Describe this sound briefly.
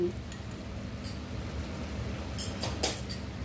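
A few sharp clicks of a utensil against the wok.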